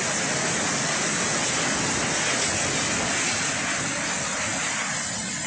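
Cyclone wind with driving rain tearing through palm trees: a loud, unbroken rush.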